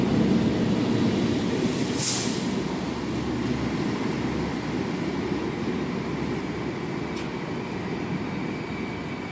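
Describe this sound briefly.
Two Network Rail engineering trains passing through stations, one after the other.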